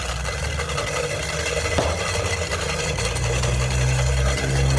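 A vehicle engine being revved as a New Year noisemaker. It runs steadily at first, then is held at a higher speed from about halfway through.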